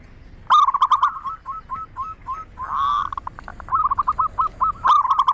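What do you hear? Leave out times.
Zebra doves (perkutut) cooing.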